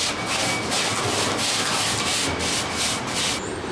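A four-inch paintbrush scrubbed back and forth over rough, absorbent render as stabilising solution is brushed on: short rubbing strokes, about three a second, fading out near the end.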